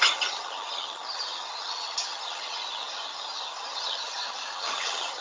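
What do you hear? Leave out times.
Kitchen washing-up at a sink: running water from the tap and dishes and cutlery clinking.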